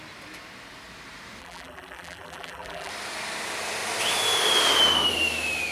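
Underfloor equipment of a standing Ichibata electric train: a rush of machine noise swells up over a few seconds, and near the end a whine starts suddenly and falls steadily in pitch, with a low hum beneath it.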